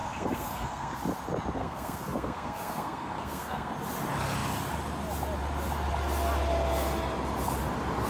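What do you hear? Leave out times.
Busy road traffic passing close by: minibuses and cars driving past in a steady wash of engine and tyre noise.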